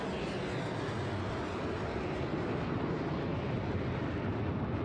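Iron Dome Tamir interceptor missile's rocket motor just after launch: a steady, loud rushing noise as the missile climbs away.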